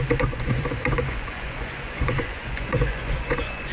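Footsteps on pavement, short sharp clicks about two a second, over a steady low rumble of wind and handling noise on a handheld camera.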